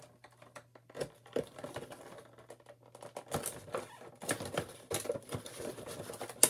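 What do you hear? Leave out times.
Cardboard box of a vinyl figure being handled and worked open by hand.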